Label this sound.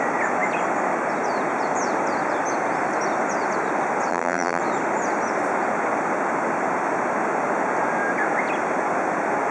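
birds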